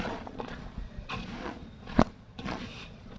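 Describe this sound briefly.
A hand kneading and tossing sliced onions with gram flour in a large metal basin, the mix lightly dampened with water: a moist rustle with each stroke, and a few sharp clicks.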